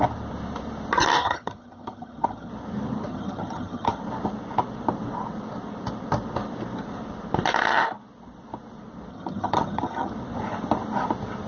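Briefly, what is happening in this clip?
Small clicks, taps and rattles of an opened 3-inch floppy disk drive's metal chassis, circuit board and connectors being handled by hand.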